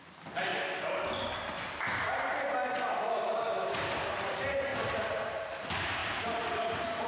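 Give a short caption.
A basketball game on a wooden gym floor: the ball bouncing and thudding repeatedly, mixed with players' voices calling out across the hall.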